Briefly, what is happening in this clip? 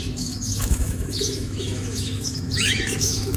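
Budgerigars and cockatiels chirping and flapping their wings as they feed at a seed trough.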